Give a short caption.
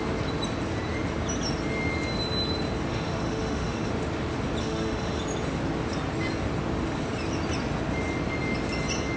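Steady mechanical running noise of workshop machinery: a constant hum with a few brief, high squeaks scattered through it.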